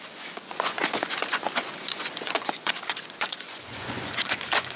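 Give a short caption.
Dry dead branches snapping by hand and a hatchet chopping at dead wood: an irregular run of sharp cracks and knocks.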